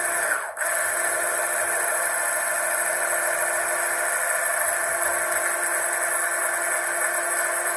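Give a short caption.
Electric hand mixer with a whisk attachment running steadily, whisking a liquid mixture into foam in a glass beaker.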